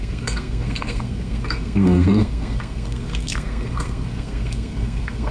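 Close-miked chewing of a mouthful of McDonald's Big Mac, with small mouth clicks throughout. A short hum about two seconds in.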